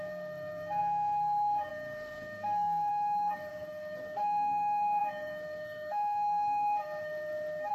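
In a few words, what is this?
crossing alarm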